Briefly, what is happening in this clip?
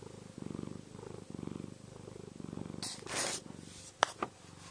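Domestic cat purring, a low rumble that swells and fades in regular cycles.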